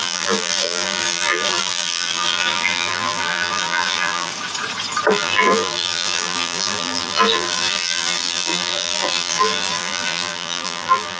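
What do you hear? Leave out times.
Water running from a kitchen tap into a sink while dishes are washed.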